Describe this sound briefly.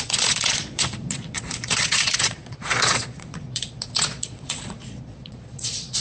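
A small plastic packet crinkling and rustling in the hands, with rapid light clicking and rattling of small plastic flower sequins.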